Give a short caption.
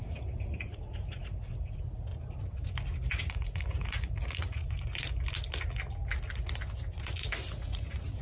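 Eastern gray squirrel gnawing a walnut shell with its teeth and cracking pieces off.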